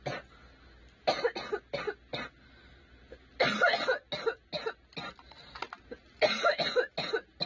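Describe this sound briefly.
A young woman coughing in about four bouts of several harsh coughs each. It is a lingering cough from an illness of more than two weeks that has not cleared after antibiotics.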